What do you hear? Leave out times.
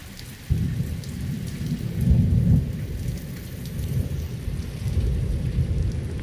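Light rain falling steadily, with distant thunder.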